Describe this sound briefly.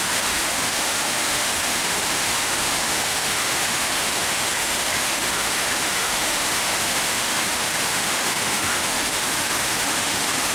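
Steady rain hissing.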